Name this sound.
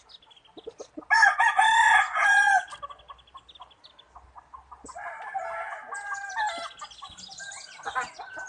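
chicken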